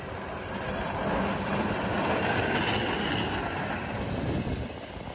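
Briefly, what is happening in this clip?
Hi-rail pickup truck running along the rails on its flanged guide wheels, passing close by.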